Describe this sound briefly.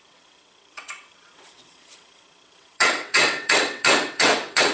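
Steel hammer striking a 1/8-inch roll pin punch to drive a roller pin out of a Polaris RZR XP 1000 secondary clutch: metal-on-metal taps. A few spaced knocks come first.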